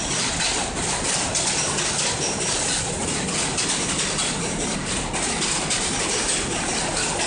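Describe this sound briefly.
New York City subway train running on an elevated steel structure.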